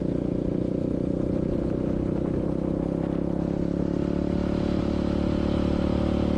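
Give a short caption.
Motorcycle engine running steadily while riding.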